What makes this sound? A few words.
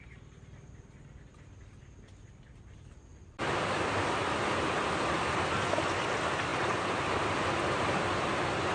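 running water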